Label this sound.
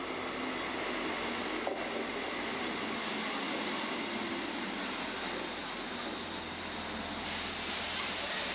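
diesel train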